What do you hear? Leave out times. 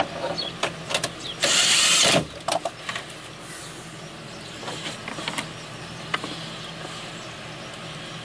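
Tool work in a truck's engine bay.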